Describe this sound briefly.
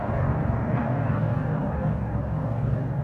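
Steady low background rumble with a hum, slowly rising and falling in level.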